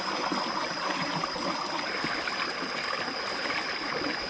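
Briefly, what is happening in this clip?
Stream running over rocks, with splashing as a plucked duck is scrubbed by hand in the water; a steady high-pitched tone runs through it all.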